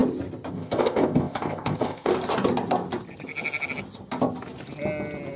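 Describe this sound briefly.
A flock of sheep bleating, several calls overlapping.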